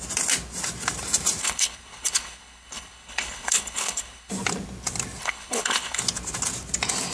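Small paper envelope handled in the fingers: light rustling with scattered sharp paper ticks, the loudest just under half a second in and about three and a half seconds in.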